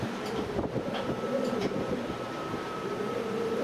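Strong wind across an open ship's deck, buffeting the microphone, over the steady rumble of a ship under way in rough seas. A few faint sharp clicks come through the roar.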